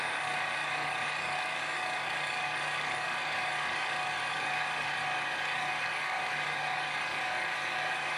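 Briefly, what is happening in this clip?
A 5.6 CFM two-stage vacuum pump running steadily, pulling down the vacuum chamber. It makes a constant mechanical hum with a clattery edge.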